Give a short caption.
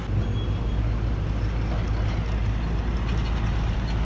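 Diesel farm tractor engines running steadily at a silage bagger.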